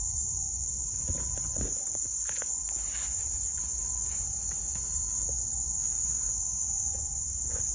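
Steady, high-pitched chorus of singing insects, unbroken throughout, with a few faint clicks and taps.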